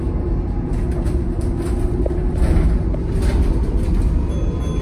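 BYD Alexander Dennis Enviro200EV electric single-deck bus on the move, heard from inside: a steady low road rumble with a faint steady hum and scattered light rattles.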